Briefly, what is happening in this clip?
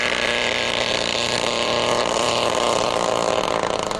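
Radio-controlled model helicopter's engine and rotor running with a high whine as the craft hovers and sets down.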